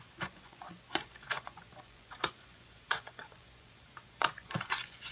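Small scissors snipping short cuts into cardstock: faint, irregular crisp snips, roughly one or two a second.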